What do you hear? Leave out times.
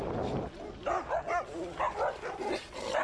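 A small dog barks and yaps rapidly over and over as it chases.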